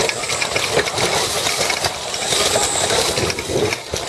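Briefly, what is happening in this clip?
Diamondback Recoil e-bike rattling and clattering as it is ridden fast over rough dirt trail, a constant run of small knocks from the bike shaking over the bumps under a steady hiss of tyre and wind noise.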